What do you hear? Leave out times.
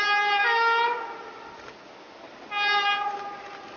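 Diesel locomotive's two-tone horn: one blast that steps from the low note up to the high note.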